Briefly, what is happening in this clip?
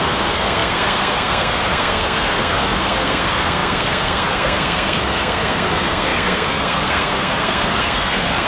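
Hundreds of video soundtracks playing at once, merging into a loud, steady hiss of noise like rushing water, with traces of voices in it.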